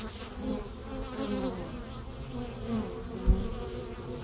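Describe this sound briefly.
Honey bees buzzing close by as they fly in and out of the hive entrance, the buzz wavering and gliding in pitch as individual bees pass.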